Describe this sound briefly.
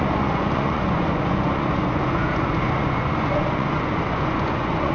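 Steady background rumble of a busy railway station and construction site, with a low, even machine hum underneath.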